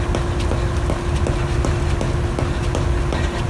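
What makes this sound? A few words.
footsteps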